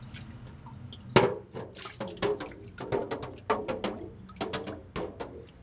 Hae-An Temple海安宮 - Getting the water from the well
Getting the water from the well 打井過程聲
West Central District, Tainan City, Taiwan, March 2014